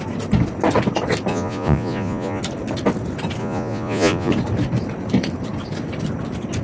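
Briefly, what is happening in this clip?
Two people eating puri and curry by hand.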